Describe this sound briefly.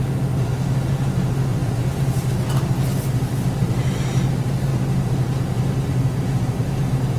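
A steady low hum over a faint even hiss, with no ticking.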